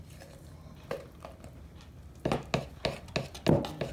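A metal spoon stirring thick batter in a mixing bowl, knocking against the bowl's side about five times a second, starting halfway through after a quiet stretch while flour is poured in.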